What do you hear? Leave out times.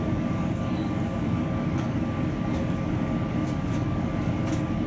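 Cabin noise of a Boeing 777-300 heard from a window seat beside its Rolls-Royce Trent 800 turbofan while climbing after take-off: a steady deep roar with a steady engine whine on a few fixed pitches over it.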